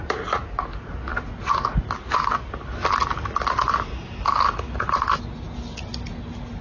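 Fingers pulling clumps of cat fur off the wire pins of a slicker brush: a series of short scratchy rasps, bunched between about one and a half and five and a half seconds in, after a single knock at the very start.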